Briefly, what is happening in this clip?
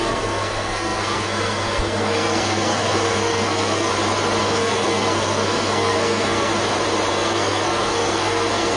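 Manual metal lathe running, its motor and spindle giving a steady hum while the tool cuts the turning workpiece.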